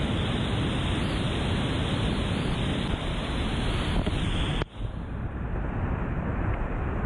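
Whitewater rapids rushing loudly around a kayak running them. The noise drops away abruptly twice, about four and a half seconds in and near the end, then builds again.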